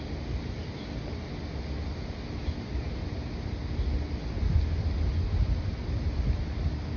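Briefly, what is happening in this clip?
Outdoor ambience.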